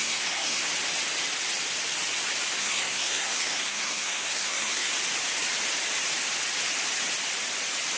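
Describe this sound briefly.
Hailstorm: hail and rain pelting the street and parked cars in a dense, steady hiss.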